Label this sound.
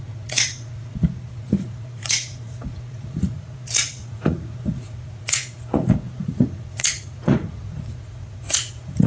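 folding knife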